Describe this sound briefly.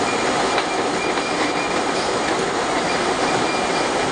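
An R32 subway car running at speed, heard from inside the car: a steady loud rumble with scattered clicks from the wheels and a thin, steady high tone over it.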